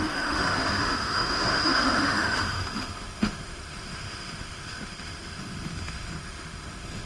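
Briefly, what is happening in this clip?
Dog sled runners hissing and scraping over snow-covered lake ice as the team pulls the sled along.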